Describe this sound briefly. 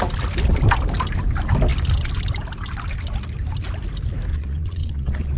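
Wind rumbling on the microphone and water lapping and splashing against a kayak's hull, with scattered small clicks.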